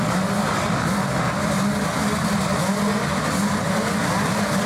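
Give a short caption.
A pack of motocross bikes racing, many engines at high revs blending into one loud, continuous drone whose pitch wavers slightly.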